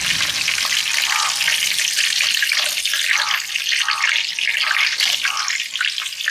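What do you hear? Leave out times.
Battered chicken-stuffed chilli bajji deep-frying in hot oil in an iron kadai: a steady, dense sizzle and crackle of bubbling oil.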